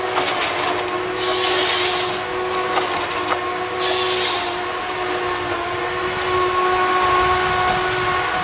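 Tigercat LH845D levelling harvester at work with its harvesting head: a steady machine whine made of several held tones, broken three times in the first half by short rushing, hiss-like noises as the head handles the stems.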